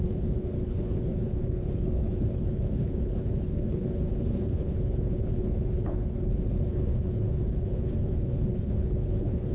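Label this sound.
room tone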